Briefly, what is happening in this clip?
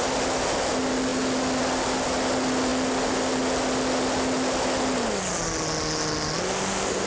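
Onboard sound of a radio-controlled T-28 model plane's motor and propeller in flight, with wind noise on the microphone.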